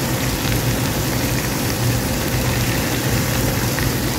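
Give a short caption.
Pepper-crusted beef tenderloin steaks and garlic cloves frying in oil in a stainless steel pan: a faint, steady sizzle with occasional small pops.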